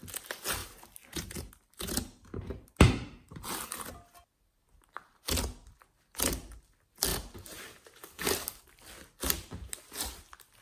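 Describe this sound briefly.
Hands squeezing, stretching and folding a thick glossy slime mixed with clay: irregular sticky squishes, crackles and snapping pops in bursts, with a few short pauses.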